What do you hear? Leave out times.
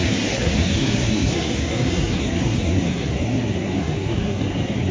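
Steady rush of heavy ocean surf breaking along the beach, an even roar of waves with no let-up.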